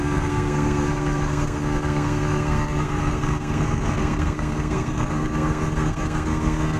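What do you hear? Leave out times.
Honda CG 125's single-cylinder four-stroke engine running at an unchanging pitch under way at highway speed, with a low rush of wind and road noise under it.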